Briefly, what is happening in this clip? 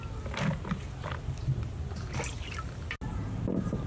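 Hands swishing enoki mushrooms through water in a steel bowl, with splashing and trickling.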